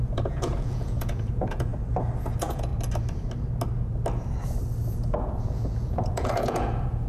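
A bolt being tightened with a socket wrench and an Allen wrench: irregular metal clicks and clinks of the tools on the bolt and steel bracket, with a small cluster of clicks near the end, over a steady low hum.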